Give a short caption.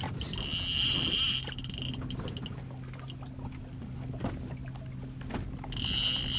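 Fishing reel clicking as it is cranked in against a striped bass on the line, over the low steady hum of the boat's idling engine.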